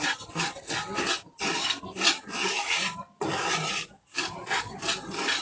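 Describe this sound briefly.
Wooden spoon stirring and scraping dry semolina and sugar around a non-stick kadhai as it is lightly roasted in ghee.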